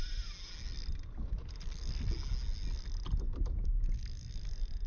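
Spinning reel being cranked to bring in a hooked redfish: a steady gear whir in three spells, broken by short pauses about one and a half and three and a half seconds in, with wind rumbling on the microphone.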